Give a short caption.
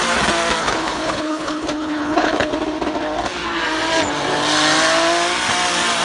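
Toyota GT86 with a swapped 2JZ inline-six drifting: the engine held at high revs, rising and falling with the throttle, over tyre squeal.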